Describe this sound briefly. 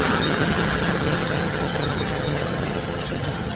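Diesel engine of a Mitsubishi Fuso tractor unit pulling a loaded flatbed semi-trailer, running at a steady low note as the truck drives slowly past.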